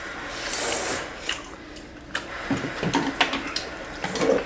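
People eating noodles with chopsticks: a slurp about a second in, with scattered clicks of chopsticks and spoons against bowls.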